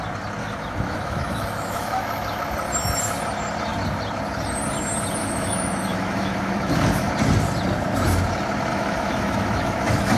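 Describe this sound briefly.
Mack LEU garbage truck with a Bridgeport Ranger automated side loader, its engine running steadily at low speed.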